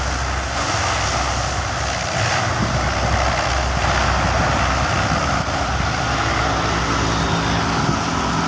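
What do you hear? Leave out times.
Lockheed C-130 Hercules's four turboprop engines and propellers droning steadily as it taxis, with a deep low hum.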